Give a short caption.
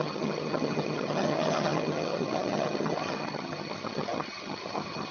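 Steady workshop machinery noise with a high-pitched whine, and occasional short metal knocks and clinks from steel camshaft pieces being handled at a lathe.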